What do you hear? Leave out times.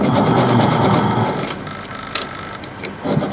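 Needle file rasping back and forth on a broken stud stuck inside a steel thread chaser, filing to split the stud.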